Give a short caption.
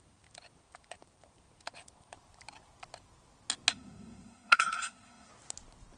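Campfire of birch logs crackling.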